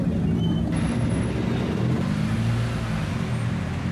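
A car engine idling, its low hum wavering in pitch about halfway through.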